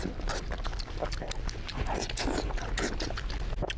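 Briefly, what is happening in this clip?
Close-miked wet, sticky squelching and clicking as a large piece of roasted pork belly is squeezed and dipped in chili-oil sauce by plastic-gloved hands, a dense run of irregular clicks.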